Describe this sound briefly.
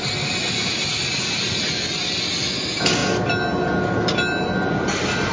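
Cab interior of an EMD GP9 diesel-electric locomotive.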